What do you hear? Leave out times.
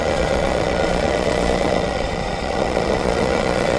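Sound unit of a 1/14-scale metal hydraulic RC bulldozer playing a simulated diesel engine, idling steadily.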